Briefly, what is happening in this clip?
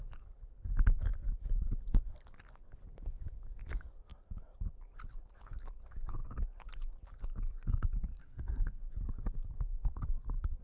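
Boston Terrier puppy chewing and gnawing a hard black object with a cord: irregular clicks, crunches and low thumps from its teeth and jaw.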